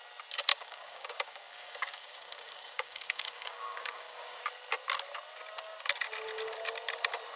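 Sped-up handling noise from the dismantling of a Pfaff Performance Icon computerized sewing machine: a quick, irregular run of plastic and metal clicks and knocks as its covers and parts are handled, the loudest a sharp click about half a second in. A few short, high warbling sounds come in near the end.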